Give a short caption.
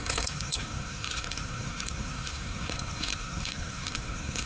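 Small irregular clicks and taps of a fader and its ribbon-cable connector being handled and fitted into an Avid SC48 mixing console's fader bay.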